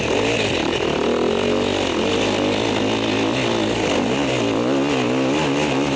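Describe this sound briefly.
Husqvarna enduro motorcycle engine, heard close up from the rider's helmet camera, revving up and down constantly as it is throttled and shifted along the trail.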